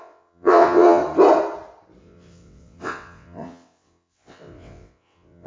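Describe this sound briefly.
Cane Corso giving deep, loud guard barks.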